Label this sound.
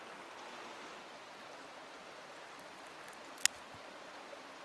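hiss and clink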